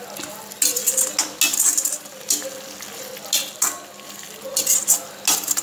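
Metal ladle scraping and clinking against a steel pan at irregular intervals while stirring a thick cauliflower and potato gravy.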